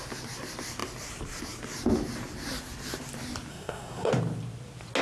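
Felt duster rubbing faintly across a whiteboard, with a few short knocks and taps of handling at the board.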